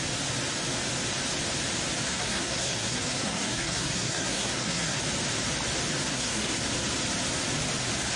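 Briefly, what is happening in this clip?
Steady rumble and hiss of a Central Link light rail train running, heard from inside the car.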